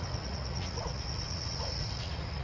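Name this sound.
insects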